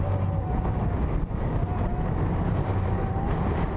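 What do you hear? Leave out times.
Steel roller coaster train running at speed through turns and hills: a loud, unbroken rumble of its wheels on the steel track under a rush of wind on the microphone, with a wavering high whine rising and falling now and then.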